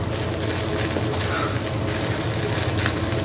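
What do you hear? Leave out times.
Food crackling and sizzling as it cooks over a fire, with scattered small pops over a steady machine-like hum.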